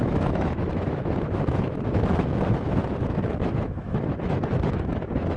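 Wind buffeting the camera microphone: a loud, continuous rumbling noise with irregular gusts.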